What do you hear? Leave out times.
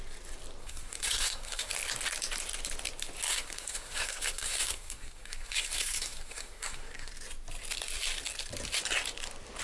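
Irregular rustling and crinkling, with many scattered sharp clicks and taps, like something being handled and torn.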